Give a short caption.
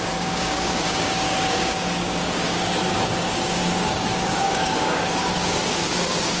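Steady machinery noise of an aluminium cookware production line: a dense, even hiss with a constant low hum and a steady higher whine, and no single event standing out.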